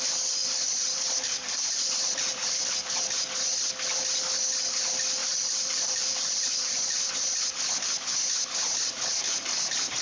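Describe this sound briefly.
Rapier power loom fitted with a lappet attachment running at weaving speed: a loud, continuous rapid clatter with a hissy edge and a faint steady hum underneath.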